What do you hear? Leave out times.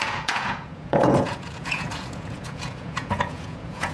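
Small steel pins and brackets of a toy trailer's wooden floor board being worked loose by hand with a pick tool: scattered light metallic clicks and taps.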